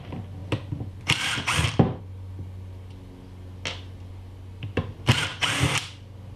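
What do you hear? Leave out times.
Cordless drill/driver running in several short bursts, backing out the screws that hold the gear head on an angle grinder.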